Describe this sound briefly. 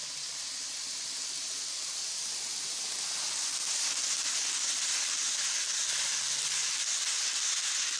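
N-gauge model train (Greenmax Keikyu New 1000 series) running on its track: a steady hiss of wheels and motor on the rails.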